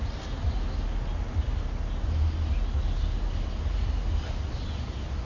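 Outdoor city street ambience: a steady low rumble of traffic, with a few faint high chirps.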